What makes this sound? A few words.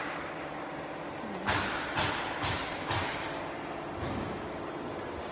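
laser marking machine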